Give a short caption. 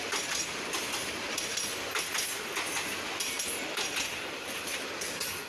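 Bangladesh Railway commuter train passing close by, its coach wheels clacking over the rail joints.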